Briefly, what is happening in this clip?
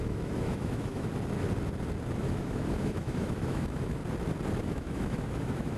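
Motorcycle engine running steadily at cruising speed, buried in a constant rush of wind on the bike-mounted camera's microphone.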